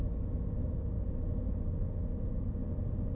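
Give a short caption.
Steady road and engine rumble inside a pickup truck's cabin at highway speed on a wet road, with a few faint clicks early on.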